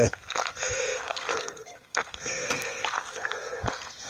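After a short call of "gel", faint crunching footsteps on a gravel dirt track, with a few small clicks.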